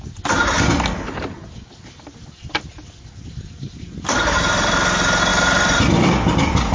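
Mercury outboard motor being cranked by its electric starter in two tries on a first cold start after winter storage: a short crank about half a second in, then a longer one from about four seconds in with a steady whine. Near the end the engine fires heavily for a moment but doesn't keep running.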